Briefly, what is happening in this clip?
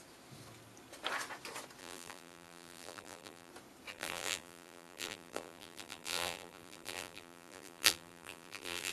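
Paper being fed into a Sears Best Corrector electric typewriter: the sheet rustles and slides into the platen in several short goes, with scattered clicks from the carriage.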